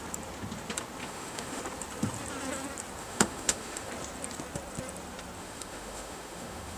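Rabbits nibbling and shuffling in straw bedding: scattered soft clicks and rustles, with two sharper clicks a little past the middle, over a steady faint hiss.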